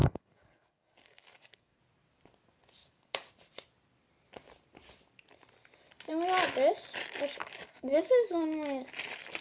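A handling bump on the camera at the very start, then soft scattered clicks and crinkles of hands handling things, and over the last few seconds a girl's voice rising and falling in pitch, with no clear words.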